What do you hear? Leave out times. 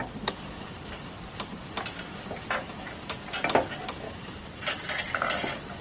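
Handling noise: scattered light clicks and taps as a thermostat probe is fed into the glass thermostat tube of a laboratory water still's boiler.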